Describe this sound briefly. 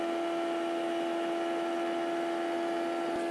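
Tecnam P2010 light aircraft's piston engine and propeller droning steadily in flight, heard from inside the cabin.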